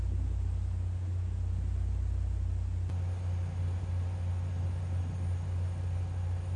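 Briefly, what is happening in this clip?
Steady low rumble of a ship's engines heard from on board.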